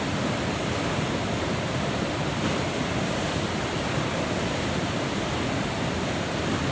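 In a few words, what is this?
river rapids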